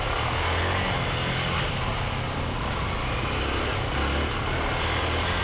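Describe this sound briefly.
Motorcycle engine running while being ridden up a rough trail, its pitch rising and falling with the throttle.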